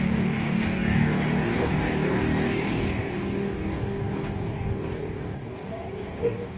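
A steady engine drone that slowly fades away, with a brief sharp sound about six seconds in.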